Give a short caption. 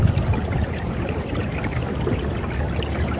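A small river running in open water between ice and snow, with a steady trickling, rippling flow.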